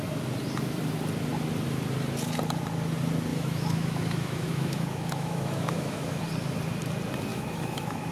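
A steady low engine drone that swells a little in the middle, with faint short chirps and clicks above it.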